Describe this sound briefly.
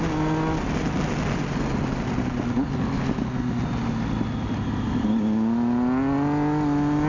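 Triumph 675's three-cylinder engine revving hard as the motorcycle accelerates through the gears.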